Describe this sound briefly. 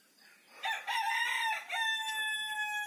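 Roosters crowing.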